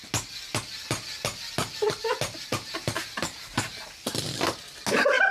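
A quick, even series of sharp knocks or taps, about three a second, followed by loud voices near the end.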